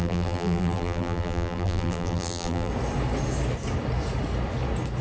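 A steady low rumble, with a short hummed "mm" in the first second and a single clink of a metal utensil against a plate near the end.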